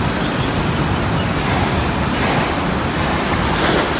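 A thrown cast net lands on the water with a brief splash near the end, over a steady rushing background noise.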